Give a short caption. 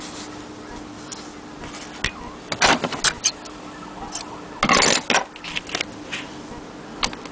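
Metal clicks and clatters from an antique sewing machine being handled at its needle and presser foot.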